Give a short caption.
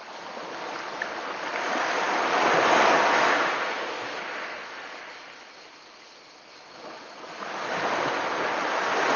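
Small sea waves washing up a pebble beach and drawing back over the stones.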